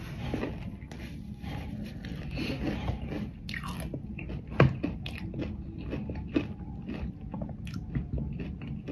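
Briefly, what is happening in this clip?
A person biting and chewing crispy-skinned Jollibee fried chicken, with faint, irregular crunches scattered throughout.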